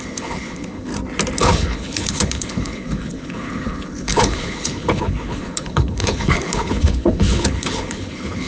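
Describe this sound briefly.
Wire nuts being twisted off and the supply wires handled by hand at a dishwasher's electrical junction box: small, irregular clicks, rattles and rustles, with a few louder knocks.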